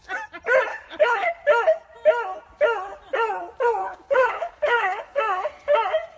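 Beagle howling in excited greeting of its owner: a fast run of short yelping howls, each rising and falling in pitch, about two a second.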